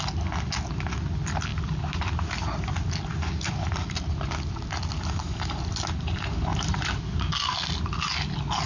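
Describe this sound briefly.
Close-miked chewing and biting of crispy fried boneless daing na bangus (vinegar-marinated milkfish), a run of small crunches and clicks.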